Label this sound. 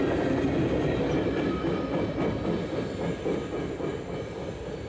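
freight train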